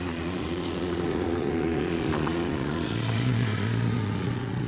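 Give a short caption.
HobbyZone Super Cub S RC airplane's electric motor and propeller whining, the pitch gliding up and down with throttle and distance.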